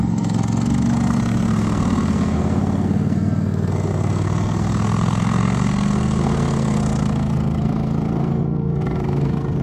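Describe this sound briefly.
Can-Am ATV engine running hard through mud, its pitch rising and falling as the throttle is worked.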